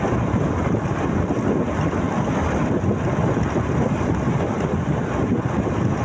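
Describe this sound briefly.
Steady wind noise on the microphone of a moving motorcycle, with the bike's engine and road noise underneath.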